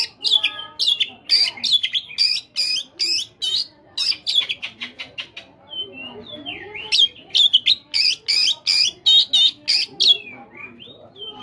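Oriental magpie-robin (kacer) singing in a quick run of short, sharp, repeated high notes. The run breaks off briefly midway, then starts again.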